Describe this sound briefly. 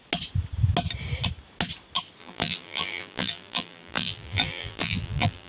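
Hand hammer striking a steel chisel on a stone slab.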